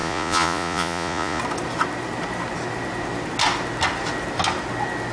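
A few sharp plastic clicks and knocks from hands working a plastic spiralizer: a loud one about half a second in, then a quick cluster of three about three and a half to four and a half seconds in, over a steady faint hum.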